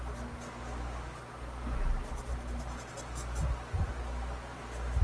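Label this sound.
pencil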